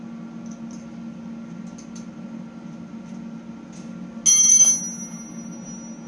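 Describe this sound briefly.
Steel wire shopping-cart basket being handled: faint ticks of the wire over a steady low hum.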